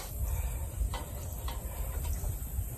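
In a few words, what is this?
carabiner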